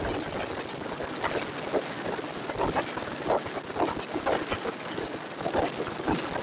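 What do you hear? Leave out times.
Honda CG 150 Fan motorcycle at high speed: wind rushing over the phone's microphone over the single-cylinder engine.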